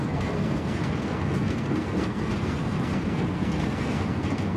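Tram rolling along the street, heard from inside the car: a steady, loud rumble of steel wheels on the rails with light rattling.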